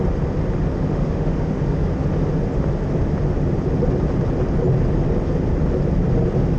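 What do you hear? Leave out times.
Jeep driving a rough dirt and gravel track: the engine runs steadily under the rumble of tyres on the stony surface, with a few short knocks from bumps.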